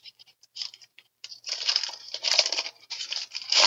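Foil trading-card pack wrapper torn open by hand, crinkling, with louder tearing bursts about one and a half seconds in, again a second later, and near the end.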